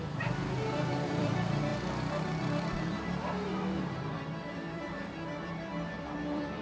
A pesar del clima enrarecido, los primeros días de la cuarentena venían acompañados de una especie de encanto popular. Diariamente, a eso de las 20hs, un vecino tocaba el bandoneón en su balcón. El sonido alcazaba a varias cuadras y sus habitantes/espectadores concurrían desde sus balcones/palcos. El espacio urbano se disponía momentáneamente como un recinto de espectáculos.
Comuna, Argentina, 21 March 2020